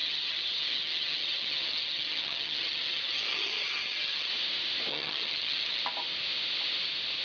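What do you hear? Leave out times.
Timbermill MH6C-20 automated lumber saw running with a steady, loud hiss.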